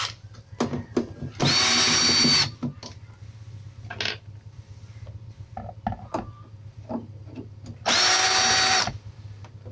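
Cordless drill/driver running twice, about a second each time, with a steady motor whine, backing screws out of a CRT TV's plastic back cover. Short clicks and knocks of the driver and screws being handled come between the runs.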